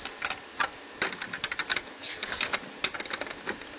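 Plastic LEGO pieces clicking and tapping as fingers press a minifigure and a rock piece back into place: a quick, irregular run of small sharp clicks.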